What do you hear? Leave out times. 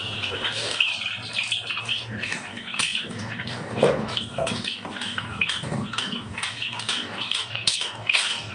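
An egg frying in hot oil in a wok, with a steady dense sizzle and crackle throughout.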